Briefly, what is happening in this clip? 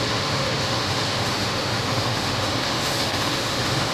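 Aloo puri dough deep-frying in hot oil in a steel wok: a steady sizzle of bubbling oil.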